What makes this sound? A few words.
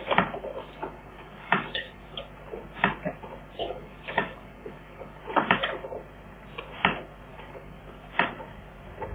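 clicks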